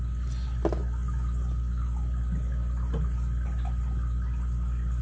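Best padlock's shackle being pushed shut, a sharp click about half a second in as it locks, with a smaller click just before. A steady low hum runs underneath.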